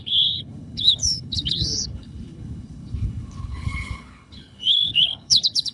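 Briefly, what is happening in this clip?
A young, still-speckled tledekan laut (a blue flycatcher) singing. It gives short bursts of high, rapidly twisting whistled notes.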